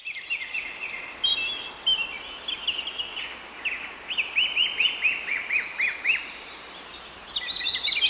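Several small birds chirping and calling over faint outdoor background noise. Their calls are quick, repeated, downward-sweeping chirps, and they crowd together into a dense chorus in the last few seconds.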